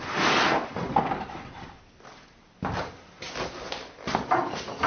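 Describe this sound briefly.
Hand brush sweeping across rough-sawn oak boards in repeated, irregular strokes, with a few sharp knocks of wood on wood as the boards are handled.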